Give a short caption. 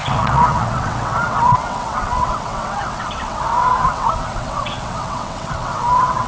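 A large flock of birds calling without pause, many short overlapping calls, with low rumbles now and then.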